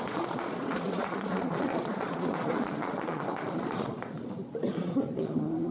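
Audience applauding, a dense patter of many hands clapping mixed with murmuring voices, fading out about four and a half seconds in.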